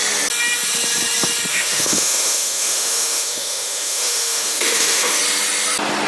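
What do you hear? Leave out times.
Electric angle grinder with a sanding attachment running steadily, its motor whining while the abrasive rubs along the curved edge of a pine board.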